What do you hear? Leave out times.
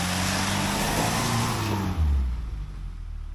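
Lada Niva VAZ-21213's four-cylinder engine pulling under throttle as the car drives past through snow, its pitch rising and bending, with a hiss of tyres churning snow.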